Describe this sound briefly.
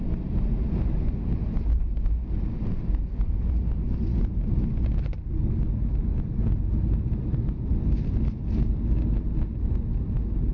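Airbus A320 landing heard from the passenger cabin: a steady rush of engine and airflow noise.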